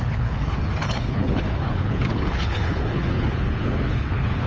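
Outdoor street ambience: a steady low rumble with faint voices of people nearby.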